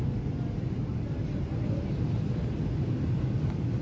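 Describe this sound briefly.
Airliner cabin noise heard at a window seat during the descent to land: a steady, deep rumble of engines and rushing air that does not let up.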